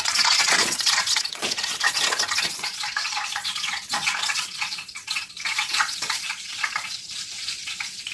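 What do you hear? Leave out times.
Hot fat sizzling in a metal frying pan as flour is stirred into it with a metal spoon.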